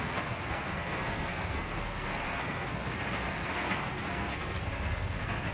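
Heavy rain on a car, heard from inside the cabin: a steady hiss, with a low vehicle rumble underneath.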